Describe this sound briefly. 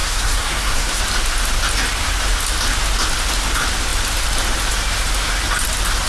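Rain falling on a tin roof: a steady hiss of rain with many separate drops striking the metal, and a low steady rumble underneath.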